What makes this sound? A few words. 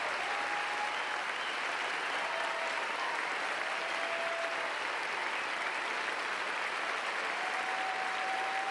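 audience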